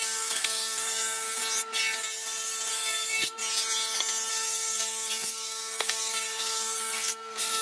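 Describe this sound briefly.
Combination jointer-planer running with a steady motor and cutterhead whine while pine boards are fed across the knives, the wood hissing as it is planed.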